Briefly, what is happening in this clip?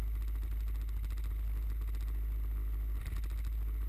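Suzuki Burgman 650 scooter cruising at a steady speed, its engine drone mostly buried under a constant deep wind rumble on the microphone.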